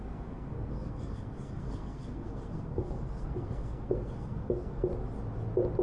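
Felt-tip marker writing on a whiteboard: scratchy pen strokes, with short squeaks of the tip on the board that come more often and louder in the second half.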